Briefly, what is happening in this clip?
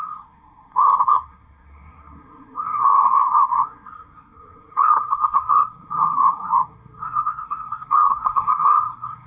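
Zebra dove (perkutut) cooing.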